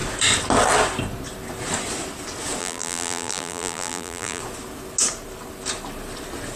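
Close-miked mukbang eating sounds: lobster tail handled by hand, with a loud clatter against a dish about half a second in, then scattered small wet clicks of chewing and mouth sounds.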